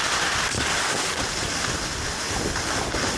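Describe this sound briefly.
Wind buffeting the camera microphone, a steady rushing noise that swells and eases.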